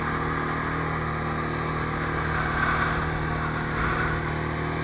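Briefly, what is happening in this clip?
Can-Am Outlander Max ATV engine running as it is ridden through soft sand, its note shifting with the throttle.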